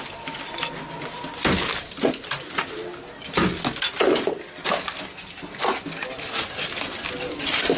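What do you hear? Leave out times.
Shrine objects and rubble being broken and tossed about.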